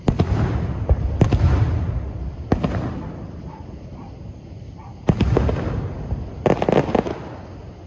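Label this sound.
fireworks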